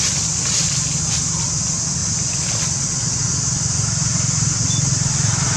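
A motor vehicle engine running steadily, growing a little louder near the end, over a steady high hiss. A few faint clicks come in the first three seconds.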